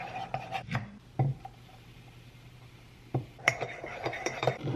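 Metal teaspoon stirring coffee in a ceramic mug, clinking against the mug's sides, to melt a hot chocolate bomb into the drink. Clinks near the start, a quieter lull in the middle, then a quicker run of clinks in the second half.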